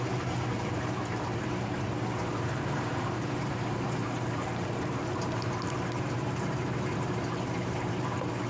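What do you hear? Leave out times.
Saltwater reef aquarium running: a steady trickle and splash of circulating water over a low, steady hum.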